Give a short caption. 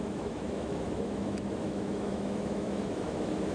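O&K escalator running: a steady mechanical rumble with a low, even hum from its machinery while riding down it.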